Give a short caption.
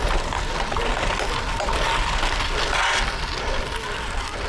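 Fixed-gear bicycle being ridden through city streets: a steady low rumble of wind and road noise.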